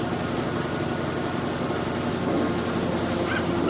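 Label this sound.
truck engine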